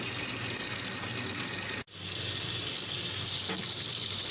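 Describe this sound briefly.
Tap water gushing steadily into a basin of fern leaves as they are rinsed and stirred by hand.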